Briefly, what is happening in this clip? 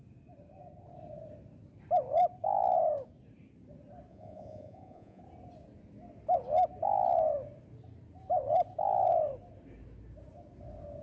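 Spotted dove cooing.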